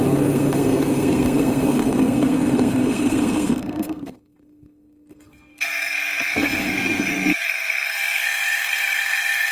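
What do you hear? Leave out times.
Metal lathe running and turning a steel workpiece, a steady machine hum with a low drone.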